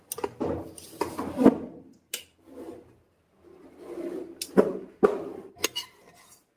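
A steel ladle scooping cooked rice out of an aluminium pot and tipping it onto a steel plate: a run of scrapes and sharp metal clinks that dies away about two-thirds of the way through.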